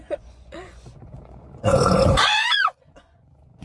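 A person lets out one loud, long burp about two seconds in, lasting roughly a second, with its pitch bending at the end.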